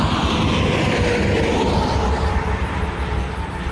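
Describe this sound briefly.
Tractor-trailer semi truck passing close on the highway.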